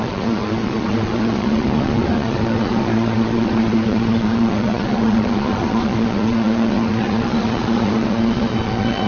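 R160 subway train running through the station, a loud steady rumble with a constant low hum. High wheel squeal begins near the end.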